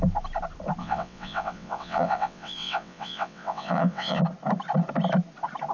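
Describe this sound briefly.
Chukar partridges giving short, repeated clucking calls close to the microphone.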